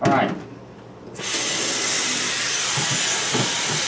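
Kitchen faucet turned on about one and a half seconds in, then a steady stream of tap water running into a stainless steel sink.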